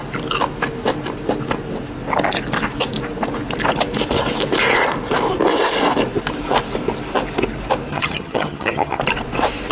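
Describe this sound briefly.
Close-miked chewing and biting of raw Arctic surf clam: a steady run of short mouth clicks and smacks.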